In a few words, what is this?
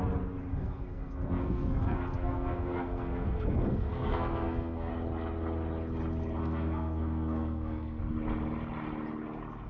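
engine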